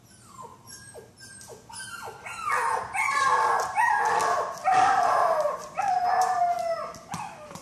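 Recorded puppy crying played through speakers: a string of short, high whimpers that fall in pitch, growing into louder, longer wailing cries about two and a half seconds in.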